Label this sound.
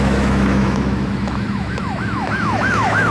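siren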